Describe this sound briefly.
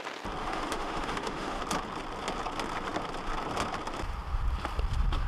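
Steady rain falling, with many scattered drops ticking sharply.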